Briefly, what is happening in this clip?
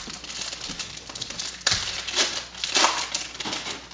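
Plastic trading-card pack wrapping crinkling and rustling as hands handle and open it.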